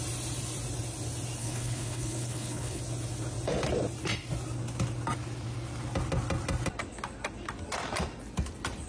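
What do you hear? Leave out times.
Kitchen cooking sounds: a steady hiss over a low hum, broken by clinks and knocks of a spoon and pots.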